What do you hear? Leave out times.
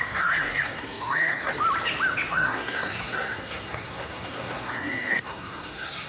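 Birds chirping.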